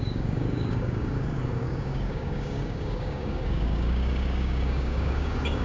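Motor vehicle on the move: a steady low engine and road rumble, which grows stronger about three and a half seconds in.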